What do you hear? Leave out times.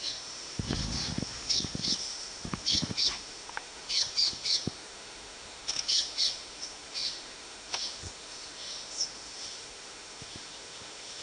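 Wild birds chirping: clusters of short, quick, high calls, repeated many times.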